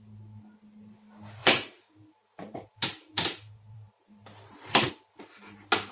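Kitchen knife cutting through a peeled bottle gourd and knocking on a plastic chopping board: about six sharp chops, two of them in quick succession near the end.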